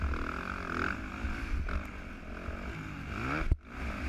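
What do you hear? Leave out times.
Yamaha motocross bike's engine revving hard and changing pitch as it is raced over a dirt track, heard from the on-board camera with wind rumbling on the microphone.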